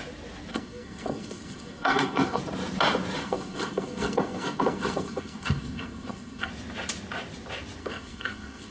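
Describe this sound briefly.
Screwdriver clicking and scraping on screws as they are taken out of an amplifier head's cabinet.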